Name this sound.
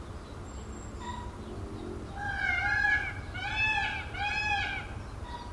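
peacock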